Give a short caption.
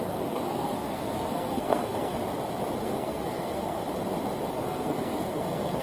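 Small fast-flowing stream rushing over a shallow riffle: a steady, even rush of water.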